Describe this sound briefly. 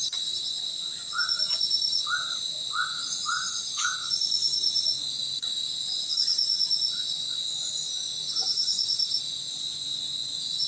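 Tropical rainforest insect chorus: a steady, high-pitched drone of insects.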